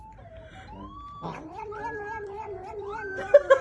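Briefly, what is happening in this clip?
A cat calling in long, wavering cries as it licks a treat from a squeeze tube.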